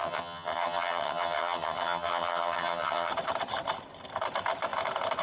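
Lateral reinstatement cutter spinning inside a clear PVC pipe, rattling and knocking against the pipe wall under a steady whine as it cuts out the branch opening. It stops briefly about four seconds in, then starts again.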